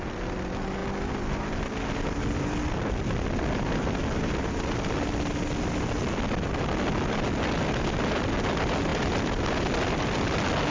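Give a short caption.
Caterham R300's four-cylinder Ford Duratec engine driven hard on track.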